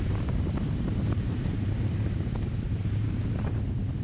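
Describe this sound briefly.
Pershing 7X motor yacht running at high speed: a steady low engine drone under the rush of wind and churning spray from its surface-drive wake.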